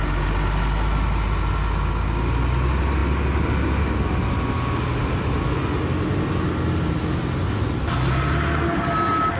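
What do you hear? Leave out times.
Diesel engines of SHANTUI bulldozers and dump trucks running under load, with a reversing alarm beeping in short, evenly spaced tones at intervals.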